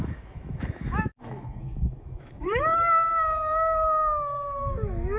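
A child's voice holding one long, high 'whooo' for about four seconds, starting about halfway in, with a dip and rise in pitch near the end.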